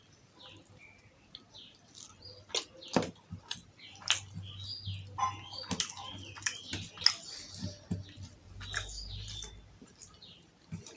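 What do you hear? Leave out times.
Close-up eating sounds of rice and potato curry eaten by hand.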